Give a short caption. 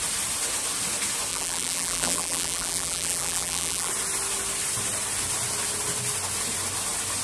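Steady rush of a waterfall, an even hiss strongest high up, with a few scattered light knocks over it.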